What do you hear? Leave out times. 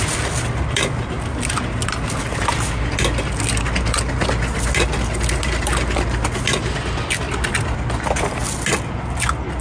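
Toast-stall cooking.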